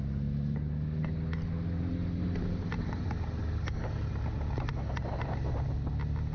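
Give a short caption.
Sport motorcycle engine running while riding along at steady speed.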